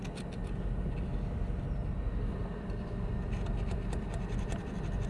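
Steel piston rod of a backhoe hydraulic cylinder sliding and scraping in its barrel as it is handled, giving scattered clicks and scrapes over a steady low drone.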